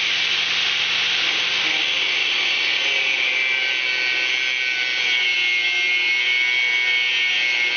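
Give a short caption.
Angle grinder with an abrasive cut-off disc cutting through metal tubing, a steady loud grinding whine whose pitch wavers as the disc bites.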